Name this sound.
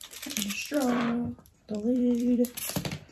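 tissue paper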